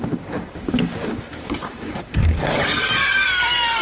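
A door being opened: a few sharp clicks and a low thump, then a long, high squeak that falls slightly in pitch, typical of a creaking door hinge.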